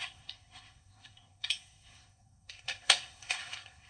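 Small clicks, taps and scrapes of a screwdriver and screws working against the plastic housing of a weather station's rain gauge as the screws are driven in. There is a sharp click a little before two seconds in and a louder one about three seconds in.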